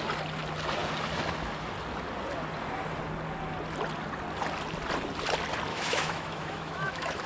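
Shallow sea water swishing and splashing around a man as he wades in and dives under, with a louder splash about five and a half seconds in. A low steady hum runs underneath.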